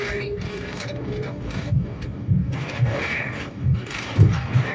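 Running noise of a 71-911E "City Star" tram heard on board: a steady low rumble with a constant tone, and several short low thumps from about one and a half seconds in.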